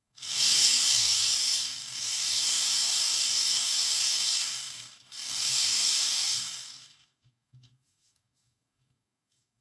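Lego brick model cylinder engine running, its plastic pistons, gears and shaft clattering loudly at speed for about seven seconds, dipping briefly twice before it stops.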